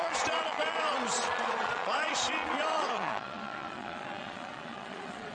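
Stadium crowd cheering loudly at a touchdown, with shouting voices over it. The cheer cuts off abruptly about three seconds in, leaving a quieter crowd murmur.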